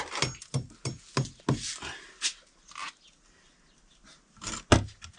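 Rapid, even knocking, about three strokes a second, stopping about two seconds in, then one louder knock near the end.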